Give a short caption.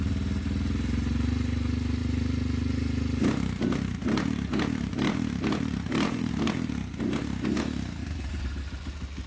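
Honda Tiger single-cylinder four-stroke motorcycle engine running on the stand.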